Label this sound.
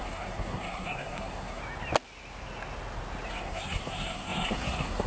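outdoor ambience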